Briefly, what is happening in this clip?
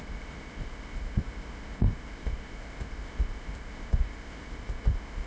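Pen stylus tapping and scratching on a writing tablet during handwriting: faint irregular clicks and soft knocks, about a dozen, over a steady low electrical hum.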